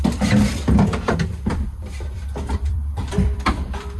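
A string of light clicks, knocks and rattles as someone handles parts inside an open compact fridge. Underneath is a steady low hum.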